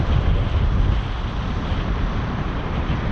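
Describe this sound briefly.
Wind buffeting the microphone of a camera moving along on a bicycle.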